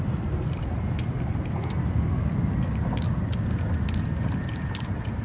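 Loose pearls clicking against each other and the mussel shell as they are picked out one at a time and gathered in a hand: a few sharp, separate clicks over a steady low rumble.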